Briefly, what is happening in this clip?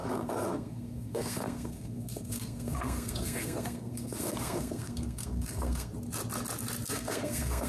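Metal clinking, knocking and scraping as the stator of a Predator generator head is worked loose and slid off its rotor by gloved hands. The knocks and clicks come irregularly.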